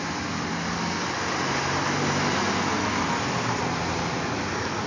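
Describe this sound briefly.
Cars driving through a street intersection, with tyre and engine noise.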